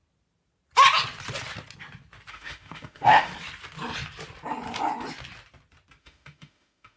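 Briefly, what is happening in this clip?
Elderly Shiba Inu barking in repeated bouts separated by short pauses.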